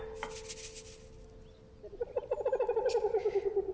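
Drama score on a plucked string instrument: a single note rings out, then in the second half a fast tremolo of rapid plucks on one pitch grows louder.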